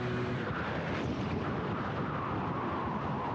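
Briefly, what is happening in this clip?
Yamaha Jog ZR Evolution scooter engine running while the scooter is ridden, under steady noise from wind and the road.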